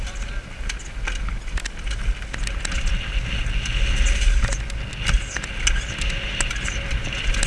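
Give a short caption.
Mountain bike riding fast down a rough dirt trail, heard from a helmet camera: wind buffeting the microphone, tyres rolling over dirt and roots, and the bike rattling with sharp knocks over bumps.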